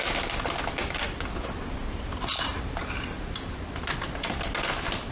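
A plastic snack bag of Jack n' Jill Chiz Curls crinkling as it is handled and opened: a run of sharp crackles, with a louder rustle about two and a half seconds in and another just before the end.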